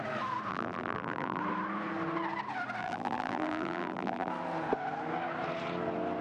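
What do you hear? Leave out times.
Drift cars sliding with tyres squealing, their engines revving up and down repeatedly as they are held at high revs through the corners.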